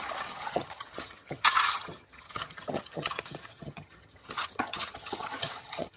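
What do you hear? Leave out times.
Dry cat food being tipped from a plastic container into cat bowls while several cats eat from them: irregular small clicks and knocks of kibble and bowls.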